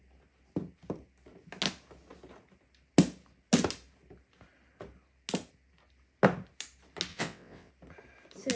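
Mahjong tiles clacking as they are discarded and laid on the table, a dozen or so sharp clicks at uneven intervals. Near the end a person's voice is heard briefly in a drawn-out syllable.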